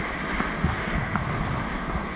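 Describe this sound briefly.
Whitewater rushing around a kayak surfing a river wave, with wind buffeting the camera microphone. A few light knocks.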